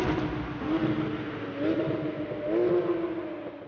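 High-performance car engine and exhaust revving, its pitch swinging up in three short surges about a second apart, then fading out near the end.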